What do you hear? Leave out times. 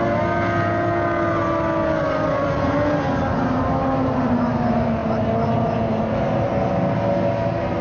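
Several 850cc-class racing boats' outboard motors running flat out, overlapping in a steady drone whose pitch drifts slowly up and down as the boats pass around the course.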